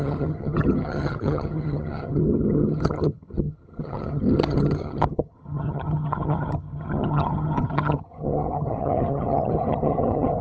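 Lake water splashing and gurgling around a camera dragged along the surface while a person swims. The sound briefly drops away a few times.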